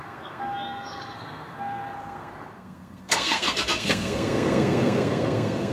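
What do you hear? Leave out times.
A few chime beeps and the click of a key in the ignition.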